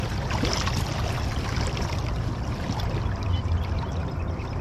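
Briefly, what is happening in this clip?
Water lapping and trickling against a bass boat's hull over a steady low rumble, with a few faint knocks from the deck.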